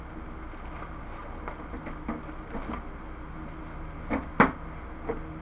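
Parts of a Gold's Gym 400 Ri recumbent exercise bike being handled during assembly: scattered light clicks and knocks, the loudest a sharp knock a little before four and a half seconds in, over a steady low hum.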